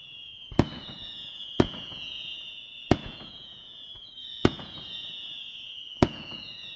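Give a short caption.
Aerial fireworks display.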